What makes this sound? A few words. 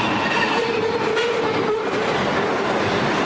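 freight train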